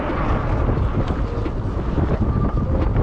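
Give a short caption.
Wind buffeting the microphone of a camera riding on a moving bicycle: a loud, steady rumble, mixed with tyre and road noise and a few light clicks.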